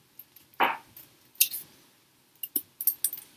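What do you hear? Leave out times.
Scissors snipping small triangles out of a folded sheet of paper for a paper snowflake.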